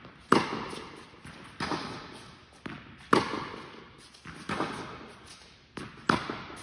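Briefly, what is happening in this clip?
Tennis rally on an indoor court.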